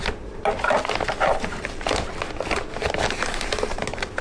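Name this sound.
plastic bag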